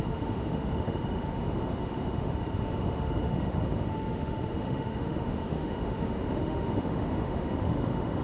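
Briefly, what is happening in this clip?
Onboard sound of a Multiplex Cularis motor glider's electric motor and propeller running under power: a steady motor whine over rushing airflow and wind on the microphone.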